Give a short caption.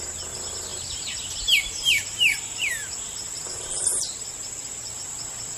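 Steady high-pitched insect trilling, with bird calls over it.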